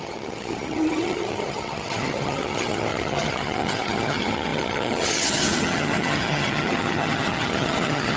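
R46 subway train pulling out, its traction motors whining upward in pitch as it accelerates, then its wheels clattering and rumbling over the track. A brief hiss about four and a half seconds in.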